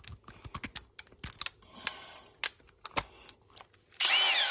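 Clicks and small knocks of an impact socket being handled and fitted onto a stubby cordless impact wrench. Near the end the wrench is triggered with no load: a short motor run under a second long, rising in pitch and falling away as it stops.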